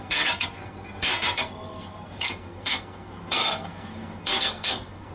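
Hand hammer striking a rusty steel strip cut from a chainsaw bar on a small steel anvil. The metal rings with each blow, and the blows come in quick clusters of two or three about once a second.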